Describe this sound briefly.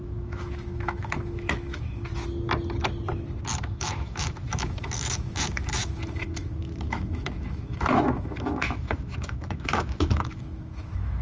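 Small socket ratchet clicking in quick runs as the battery's negative terminal nut is loosened.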